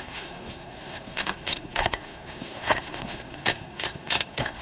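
A deck of playing cards being shuffled by hand, a string of short, sharp card snaps coming at uneven intervals.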